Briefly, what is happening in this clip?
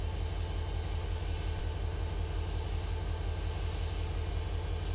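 Diesel locomotive engine running at idle: a steady, deep throb with no change in speed.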